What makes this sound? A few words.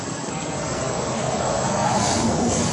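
background noise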